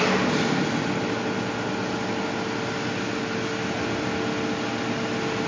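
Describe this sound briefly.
CNC lathe running, turning a metal handle knob under coolant spray.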